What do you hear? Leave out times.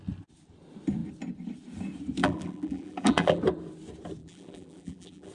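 Hand-work noises at a tractor's hydraulic filter: scattered knocks, clicks and clinks with rubbing between them, as a gloved hand works the spin-on filter and its housing.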